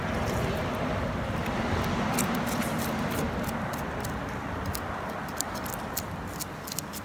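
Knife scraping the scales off a snapper, heard as a run of short, irregular scratchy clicks, over a steady low rumble.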